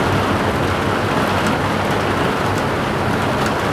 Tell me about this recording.
Heavy rain, Thunderstorms, Zoom H2n MS +XY